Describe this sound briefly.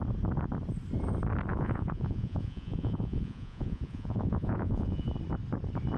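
Wind buffeting a phone's microphone in loud, uneven gusts of rumble.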